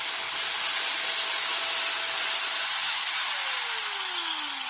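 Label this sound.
angle grinder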